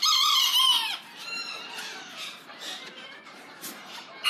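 Bantam rooster crowing, the call falling away and ending about a second in, followed by fainter calls from the pens.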